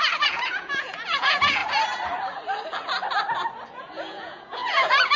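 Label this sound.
laughter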